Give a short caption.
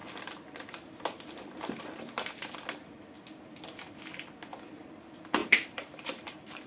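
Plastic fish-transport bag being untied and handled.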